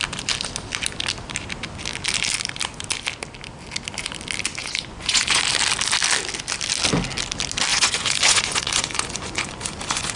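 Small plastic bag crinkling and rustling as it is handled and cut open, a scatter of crackles that turns into denser crinkling about halfway in.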